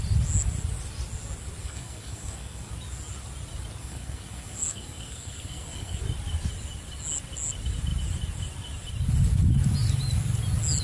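Open-air rural ambience: a low, uneven wind rumble on the microphone, stronger about nine seconds in, with a faint rapid insect trill in the middle and a few short bird chirps near the end.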